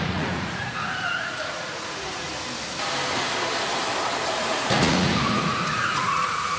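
Crash-test impacts on a microcar: a crash at the very start and another about four and a half seconds in, each followed by scraping and short squeals of crumpling metal and dragged tyres.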